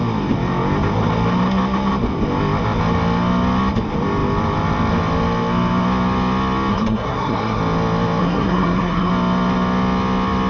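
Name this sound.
car engine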